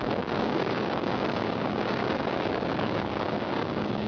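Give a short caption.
Twin Garrett TPE331 turboprop engines and propellers of a Mitsubishi MU-2 at takeoff power, heard from inside the cabin as a loud, even rush during the takeoff roll.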